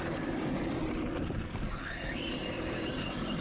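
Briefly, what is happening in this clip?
Outboard motor running steadily at low speed, mixed with wind and water noise on the microphone.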